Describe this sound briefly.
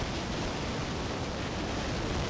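Loud, steady wind noise buffeting the microphone of a camera riding along a road.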